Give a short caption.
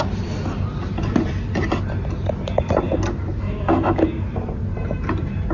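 Scattered light clicks and knocks of hands handling the needle area and presser foot of a Merrylock MK4075 coverlock machine.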